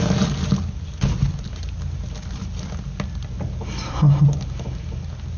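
Wood shavings rustling and crunching as a gloved hand rolls a curled-up hedgehog through its cage bedding, with a few sharp clicks about a second in and a short, louder low sound just after four seconds.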